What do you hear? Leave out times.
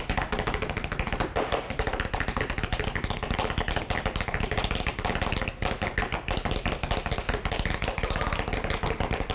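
Rapid, continuous tapping and clattering, dense and unbroken.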